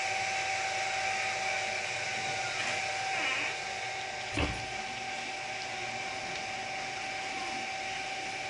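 A steady background hum with a constant thin tone, broken once about four and a half seconds in by a single sharp thump.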